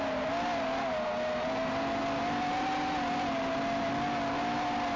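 QAV-R 220 racing quadcopter's brushless motors and propellers whining loudly, picked up by its onboard camera; the pitch wavers and edges up slightly with the throttle.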